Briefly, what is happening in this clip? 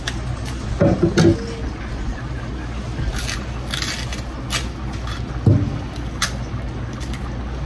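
Small kitchen knife peeling a green plantain: irregular short clicks and scrapes as the blade cuts and pries off the tough peel, with a few sharp knocks.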